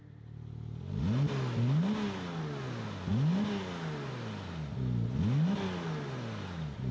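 Porsche 911 Turbo's twin-turbo flat-six running at idle while stationary, revved three times with quick rises in pitch that fall back toward idle each time.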